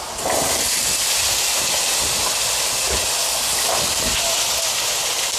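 Diced zucchini dropped into a hot pot starts sizzling about half a second in: a steady frying hiss that slowly eases off.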